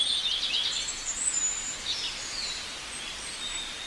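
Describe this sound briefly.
Woodland birdsong: several songbirds singing and calling, with many short high chirps, rapid trills and whistles overlapping throughout, over a faint steady hiss.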